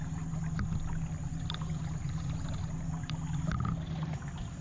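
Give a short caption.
Small river boat's outboard motor running slowly with a steady low hum.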